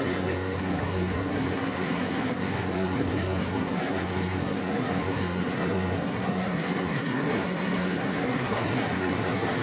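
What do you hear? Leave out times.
Single-engine floatplane's engine and propeller running steadily during the climb, heard from inside the cabin.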